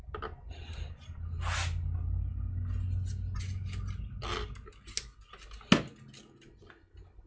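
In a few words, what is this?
cordless screwdriver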